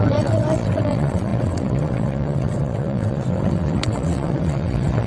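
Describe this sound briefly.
Steady low rumble of engine and road noise inside a moving car's cabin, with voices heard at times over it.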